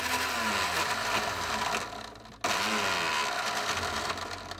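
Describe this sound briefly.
1000 W mixer grinder chopping banana pieces, cashews and almonds in pulse mode: the motor runs in three short bursts.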